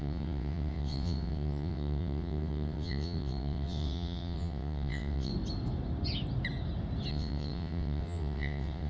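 Outdoor ambience: scattered short bird chirps and calls over a steady low rumble of background noise.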